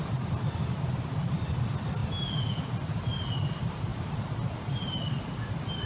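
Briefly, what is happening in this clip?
Small birds calling faintly in woodland.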